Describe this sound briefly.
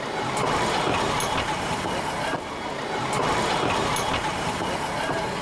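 Small saddle-tank steam locomotive of the Darjeeling Himalayan Railway hissing steam loudly with clanks and knocks.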